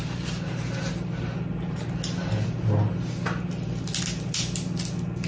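Snow crab leg shell cracking and snapping as it is broken apart by hand, several sharp cracks over the last two seconds, over a steady low hum.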